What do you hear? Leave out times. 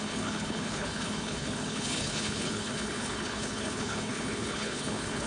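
Walter indexable 45° chamfer milling cutter with tangential LNHU inserts, driven by a horizontal milling spindle, cutting a chamfer along the edge of a metal workpiece: a loud, steady machining hum with several held low tones.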